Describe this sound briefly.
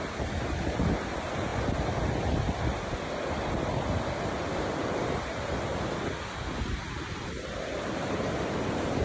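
Steady roar of Takkakaw Falls, a tall waterfall plunging onto rocks and throwing up spray, with gusts of wind buffeting the microphone.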